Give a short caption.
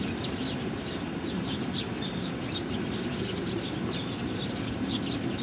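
Small birds chirping in many short, high notes, over a steady low background rumble.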